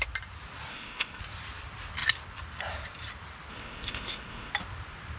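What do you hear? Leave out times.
Hatchet chopping kindling on a wooden stake.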